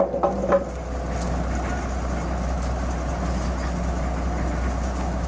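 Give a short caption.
Engine of an old lattice-boom crawler crane running steadily under load as it lifts and swings a narrowboat.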